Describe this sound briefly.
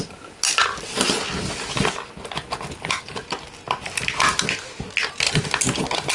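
Screwdriver prying the plastic bottom shell off a JVC GX-N7S video camera: irregular clicks, snaps and creaks as the plastic clips let go, with handling clatter of the housing.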